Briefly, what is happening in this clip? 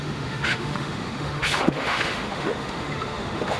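River water running past a wading angler, broken by several sudden splashes as a hooked king salmon thrashes at the surface.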